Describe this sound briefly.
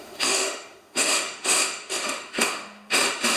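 Metal clinks and knocks of a bolt and steel bearing flange being fitted by hand on a snowblower's auger housing.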